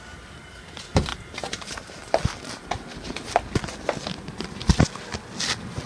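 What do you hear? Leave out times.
Scattered soft taps and knocks from quiet footsteps and a hand-held phone being moved about.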